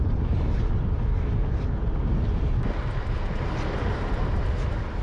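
Wind noise on the microphone of a bicycle-mounted camera while riding along a road: a loud, steady rush, heaviest in the low end.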